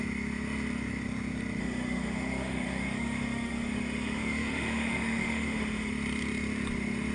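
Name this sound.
ATV engine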